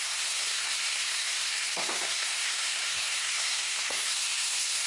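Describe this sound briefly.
Ground beef, onion and tomato sizzling in a frying pan while a spatula stirs and scrapes it.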